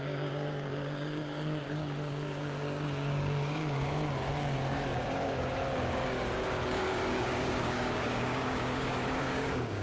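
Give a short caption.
Pro stock semi truck's diesel engine pulling a sled at full load.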